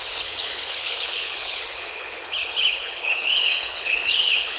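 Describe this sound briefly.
Songbirds singing.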